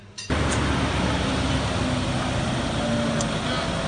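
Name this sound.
traffic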